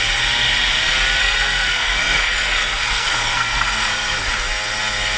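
Rotax Max 125cc single-cylinder two-stroke kart engine under load on track. Its revs hold, drop and waver through a corner in the middle, then climb again near the end as it pulls out. The uploader says the gearing, 72/12, was too long for this twisty track, so the kart came out of corners sluggishly. A low wind rumble sits on the microphone.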